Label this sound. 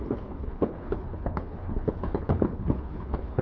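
fireworks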